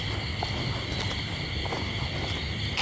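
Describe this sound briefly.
Steady night chorus of crickets and other insects, with a few sharp crackles of footsteps on dry leaves and twigs along a dirt path.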